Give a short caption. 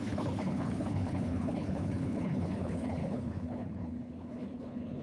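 A CrossCountry Voyager diesel multiple unit passing close at speed.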